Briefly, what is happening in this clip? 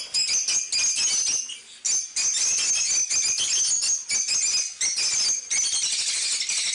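A flock of rosy-faced lovebirds chattering and screeching: a dense, loud run of shrill, high-pitched calls.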